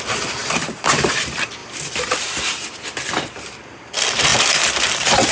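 Hands handling foam packing pieces and cardboard in a shipping box: irregular rustling, scraping and light knocks, with a short pause about three and a half seconds in.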